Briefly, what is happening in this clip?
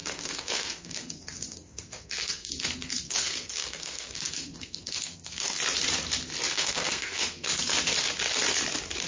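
Foil-like plastic gift wrap crinkling as a present is carefully unwrapped by hand, in a run of rustles broken by a few short pauses.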